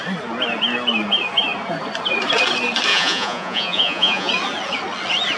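Songbird calling: quick runs of five or six short, high chirped notes, with a brief denser burst of notes near the middle and a few looping notes near the end.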